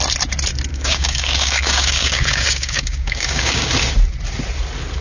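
Plastic packaging of a toy egg crinkling and tearing as it is unwrapped. The crackle is dense for about four seconds, then thins out.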